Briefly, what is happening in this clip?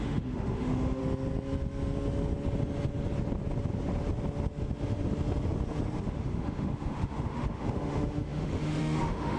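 Yamaha R1 inline-four engine pulling under steady throttle while riding.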